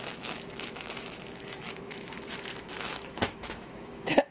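A crinkly fabric catnip toy rustling as it is shaken and dangled, then a sharp knock about three seconds in and a few short, louder sounds near the end.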